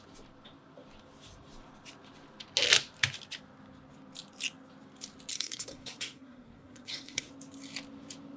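Crinkling and rustling of paper in short, irregular bursts as small fabric pieces backed with Steam-a-Seam fusible web have their paper backing peeled off and are handled over parchment paper, with the loudest crackle about two and a half seconds in.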